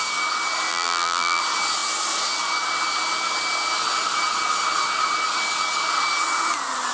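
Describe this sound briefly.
Black & Decker Stowaway 1200 travel hair dryer running steadily with a rush of air and a high motor whine.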